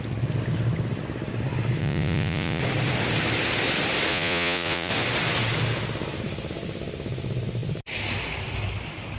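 Sea waves washing up a sandy beach, one wave swelling to its loudest about midway and then fading, with wind rumbling on the microphone.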